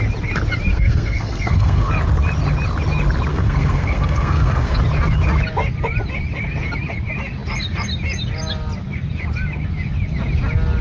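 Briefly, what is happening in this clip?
Outdoor ambience with birds calling, some honking like fowl, over a steady low hum, with scattered short clicks and knocks.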